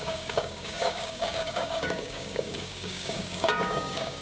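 Wooden spoon stirring chopped carrots, onions and garlic in a white enameled Dutch oven, scraping and knocking against the pot again and again, while the vegetables sizzle in hot oil.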